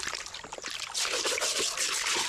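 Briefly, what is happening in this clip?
A stiff plastic scrub brush rubbing over a plastic toy car under muddy water in a plastic tub, with the water sloshing and trickling in irregular strokes.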